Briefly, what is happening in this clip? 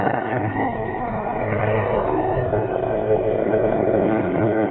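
Affordaplane ultralight aircraft's engine and propeller droning steadily in flight at a distance, a faint hum holding several steady pitches.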